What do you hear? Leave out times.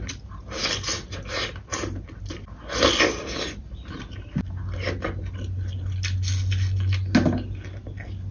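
Close-miked chewing and biting of a person eating by hand, with irregular wet clicks and crunches.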